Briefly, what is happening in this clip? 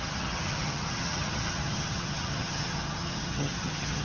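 2013 John Deere combine harvesting wheat, with a tractor pulling a grain cart alongside: a steady engine drone with a hiss over it.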